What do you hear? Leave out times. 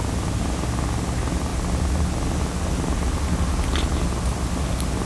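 Kitten purring steadily, a low continuous rumble.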